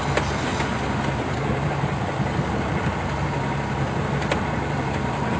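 Boat engine running steadily at low speed, with a few clicks.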